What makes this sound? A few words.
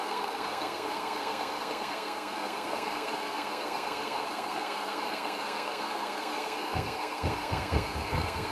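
drone noise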